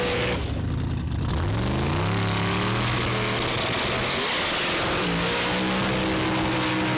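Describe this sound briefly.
Drag car engine revving hard, its pitch rising and falling in blips.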